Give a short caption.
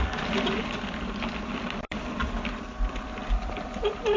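OO gauge model railway wagons rolling along the track, wheels clicking over rail joints, over a steady low hum.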